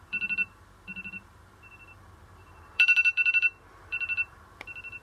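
iPhone alarm ringing: repeated groups of rapid high-pitched beeps. The groups are softer early on and loudest about two and a half seconds in, with a single click near the end.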